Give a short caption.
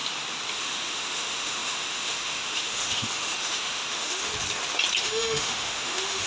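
Rain falling on trees and foliage, a steady hiss.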